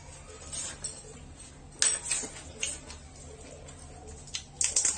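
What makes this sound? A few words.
dishes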